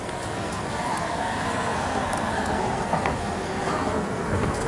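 Steady wind rumbling on the camera microphone over open water, slowly growing louder.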